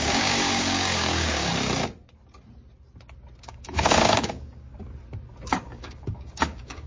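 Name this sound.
electric ratchet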